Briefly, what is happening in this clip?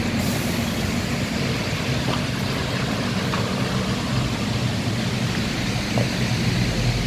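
Engine of a Scania K320 IA articulated bus idling with a steady low hum.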